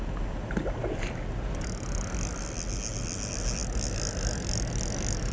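Spinning reel's drag buzzing steadily as a hooked fish runs and pulls line off, starting about one and a half seconds in, over a low wind rumble on the microphone.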